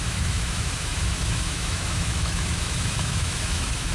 Soundscapes > Nature
20250906 06h36 Gergueil Garden ambience DJI single
Subject : Ambience recording from a garden in Gergueil. Recorded from under a wheel barrow. Date YMD : 2025 September 06 at 06h36 Location : Gergueil 21410 Bourgogne-Franche-Comte Côte-d'Or France Hardware : Dji Mic 3 internal recording. Weather : Processing : Trimmed and normalised in Audacity.
mic3, rural, Omni, Dji-Mic3, garden, Bourgogne, Bourgogne-Franche-Comte, country-side, Cote-dOr, 21410, Gergueil, Dji, countryside, outdoor, France, Night